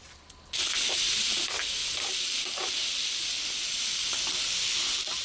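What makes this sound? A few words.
frying onions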